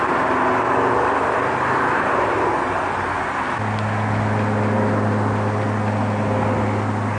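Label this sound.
traffic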